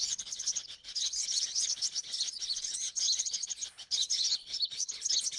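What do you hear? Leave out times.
Sunbird lure call.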